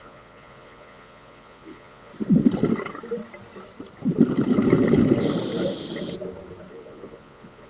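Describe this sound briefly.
Scuba diver's breathing through a regulator underwater.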